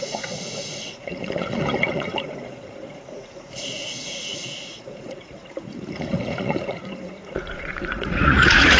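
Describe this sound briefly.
Underwater sound of a scuba diver breathing through a regulator.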